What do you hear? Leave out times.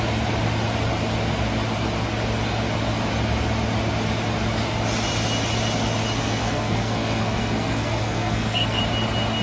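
SEPTA Silverliner IV electric commuter train pulling into the platform and stopping, with a steady low hum from the train throughout.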